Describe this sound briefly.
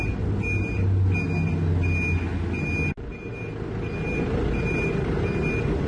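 Heavy-equipment diesel engine running.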